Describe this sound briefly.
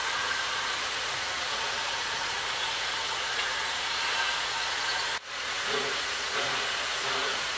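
Steam locomotive working a train of coaches away up the line: steam hissing with a regular beat of exhaust chuffs.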